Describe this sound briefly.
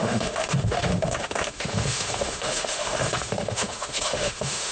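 Hard plastic console trim panel being pulled and worked loose by hand: irregular clicks, creaks and rattles as it flexes against its retaining tabs.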